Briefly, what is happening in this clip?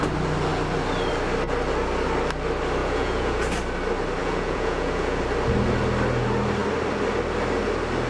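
Steady mechanical running noise.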